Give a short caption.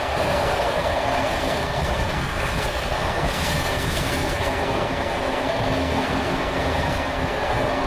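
Loud rattling run of a ČD Bd264 passenger coach on worn Görlitz V bogies over rough jointed track, heard through an open window: a steady rolling noise with a low hum underneath and several sharp knocks over the rail joints. The uploader says the brake rigging bounces on these bogies, long overdue for major maintenance, and that this makes the ride very noisy.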